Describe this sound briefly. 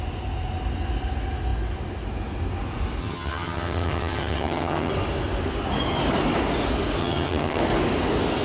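R142A subway train pulling into an underground station: the rumble of its wheels on the rails grows louder as it runs in alongside the platform.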